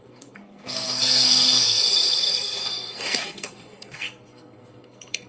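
A small electric motor whirs steadily for about a second, then winds down. A brief scraping rustle and a few light handling clicks follow.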